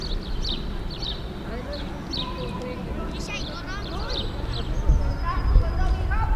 Poznan, Jana III Sobieskiego housing estate - urban void algorithm
tall apartment buildings create a concrete tank that nicely reverberates any sound made among its space. gives an impression of being in great void. kids playing in the sandbox. grandmas walking kids around play area.
Poznan, Poland, 18 April 2014, ~10:00